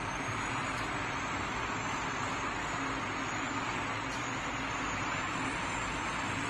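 A convoy of army trucks driving slowly past, a steady drone of engines and tyre noise with no breaks.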